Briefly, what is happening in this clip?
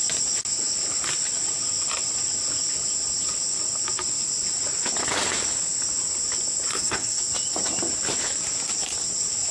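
Steady high-pitched insect chorus droning throughout.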